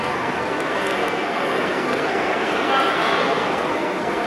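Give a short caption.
Steady rushing outdoor background noise.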